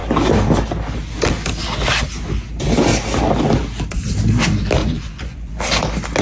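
Paper placeholder cards being slid and gathered off a spiral-bound page, with soft paper rustles and light taps on and off.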